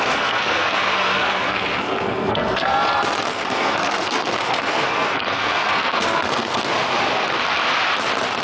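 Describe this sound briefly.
A dense fireworks barrage: many aerial shells bursting in quick succession, heard as a continuous crackling with no let-up.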